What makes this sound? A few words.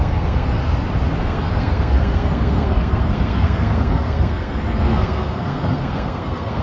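jet airliner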